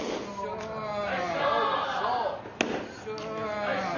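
Wooden mallet pounding steamed glutinous rice (mochi) in a granite stone mortar: two heavy thuds about two and a half seconds apart. Between the strokes the pounders call out in loud, drawn-out shouts.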